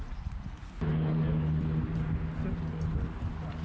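A football placekick: the kicker's foot strikes the held ball with a sharp smack near the end, a second crack following close behind. Before it, a steady low hum runs from about a second in to about three seconds.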